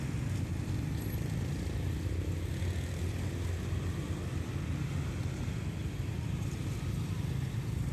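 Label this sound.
motorcycle traffic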